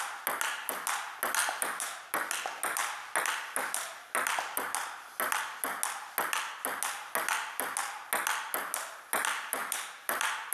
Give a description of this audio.
Table tennis training. We miss it in lockdown ...